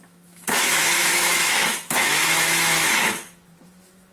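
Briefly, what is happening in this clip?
Electric mixer grinder dry-grinding roasted sesame seeds and jaggery in its steel jar, run in short pulses.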